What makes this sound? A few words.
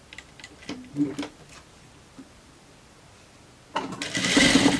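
sewing machine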